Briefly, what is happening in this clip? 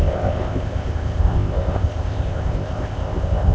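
Double-decker heritage tram running along the rails, its steady running noise heard from the upper deck with occasional clicks.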